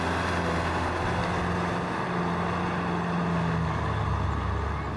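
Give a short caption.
Kubota M6040SU tractor's diesel engine running steadily under load as it drives a rear rotary cultivator through the field soil, the tiller blades churning the earth.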